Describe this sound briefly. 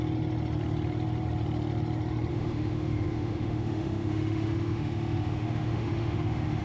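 VST Shakti MT 180 mini tractor's diesel engine running steadily while driving a thresher.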